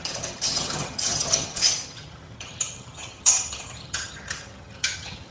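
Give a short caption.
Ratchet wrench clicking as lug nuts are backed off a car wheel, in short irregular runs of sharp clicks.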